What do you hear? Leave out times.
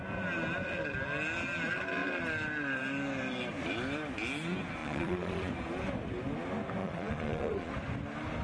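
Stand-up jet ski engine revving up and down over and over as the craft carves turns, its pitch rising and falling in repeated swoops over a hiss of water spray.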